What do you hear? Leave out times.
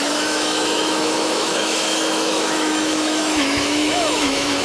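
Small electric blender running at full speed, grinding red chillies, garlic and lemongrass into a coarse paste.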